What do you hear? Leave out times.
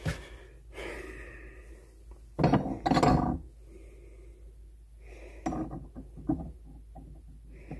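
Scattered knocks and clinks of cast metal bars being handled on a wooden cabinet shelf.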